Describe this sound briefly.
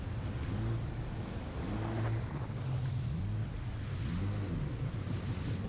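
Jet ski engine running at speed, heard from on board, its pitch rising and falling again and again. Water rush and wind on the microphone sit under it.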